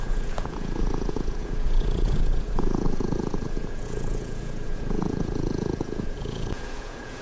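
A domestic cat purring in a few breath-long stretches of buzzing that stop about six seconds in.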